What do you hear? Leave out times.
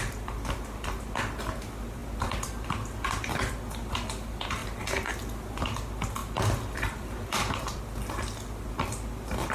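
Slime being handled by hand: irregular soft clicks and sticky pops, with a few louder pops scattered through.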